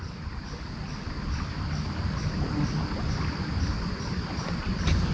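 Insects trilling in a steady, high, evenly pulsing chorus over the low, even rush of a small stream.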